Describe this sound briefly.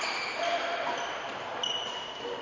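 Badminton rally.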